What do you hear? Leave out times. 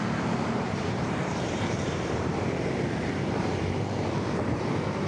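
Steady road traffic running past, cars and heavier vehicles together.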